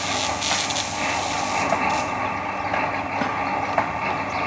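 Substation isolator (disconnector) being operated open: a steady mechanical drone as its arms swing, with a couple of faint clicks.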